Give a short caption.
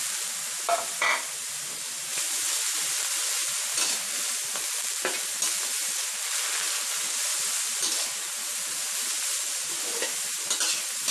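Vegetable fern and minced pork stir-frying in a hot steel wok: a steady sizzle, with the metal spatula scraping and clanking against the wok at irregular intervals.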